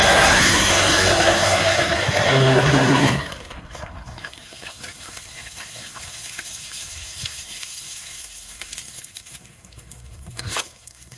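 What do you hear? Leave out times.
Electric submersible drainage pump running with a steady hum while water rushes through its hose.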